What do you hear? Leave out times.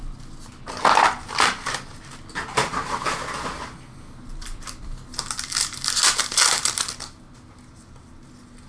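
Upper Deck hockey card box and packs being opened by hand: pack wrappers torn and crinkled, with short clicks and taps of packs and cards being handled on a counter.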